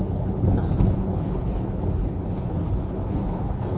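Low, steady road and tyre noise heard inside the cabin of a moving Porsche Taycan, with a faint hum underneath. It is an electric car, so there is no engine sound.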